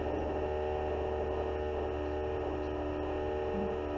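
Steady machine drone from construction work: a constant hum made of several held tones that do not change in pitch.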